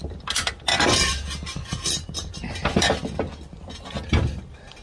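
Metal tools and small engine parts clinking and clattering as they are handled, a handful of sharp knocks with the loudest about a second in, followed by brief ringing.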